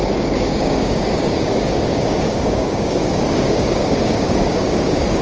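Steady rush of water pouring over a concrete spillway into churning whitewater.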